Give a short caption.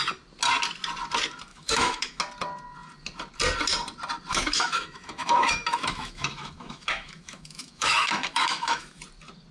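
Screwdriver tips clinking and scraping against a valve spring and retainer in a small engine's valve chamber, in irregular clusters of metallic clicks, a few of them ringing briefly, as the spring is pried into place without a spring compressor.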